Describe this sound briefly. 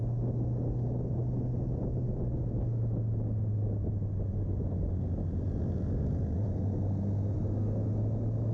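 Motorcycle engine running steadily at cruising speed with a heavy rush of wind noise.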